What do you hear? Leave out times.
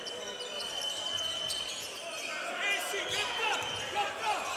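Basketball dribbled on a hardwood arena court over a steady murmur of crowd noise in a large hall, with a few short high squeaks.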